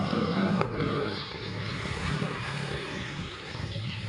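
A car door shut with a single thud about a second in, over the steady hum of a vehicle engine running.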